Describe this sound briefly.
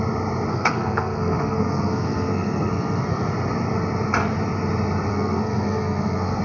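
Hitachi Zaxis 200 hydraulic excavator's diesel engine running steadily as the machine digs.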